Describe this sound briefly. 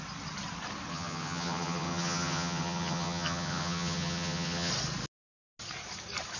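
Insects droning with one steady high-pitched tone, over light crackles and rustles of dry leaf litter.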